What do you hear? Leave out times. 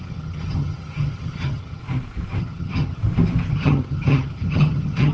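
A shower head being removed from its shower arm.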